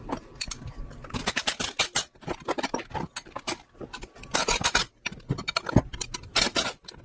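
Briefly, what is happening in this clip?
Wrench clinking and clicking against steel nuts and bolts while a hub is bolted onto a steel go-kart chain sprocket: many short irregular metallic clinks.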